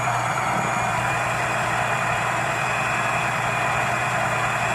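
Electric hand mixer running steadily with a single beater, stirring natural peanut butter inside a glass jar.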